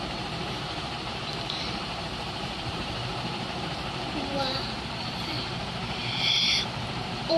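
Steady background noise with a ballpoint pen writing on exercise-book paper, a short scratch of the pen near the end. A few faint, short pitched sounds come from the background.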